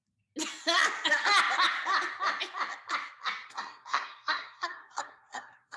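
Two women burst into hearty laughter about half a second in, loud at first, then trailing off in shorter, evenly spaced bursts of giggling.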